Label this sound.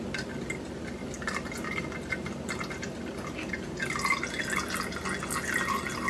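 dripping oil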